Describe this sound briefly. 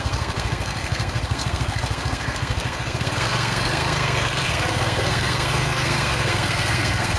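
Vehicle engine idling, a low steady hum over faint background noise.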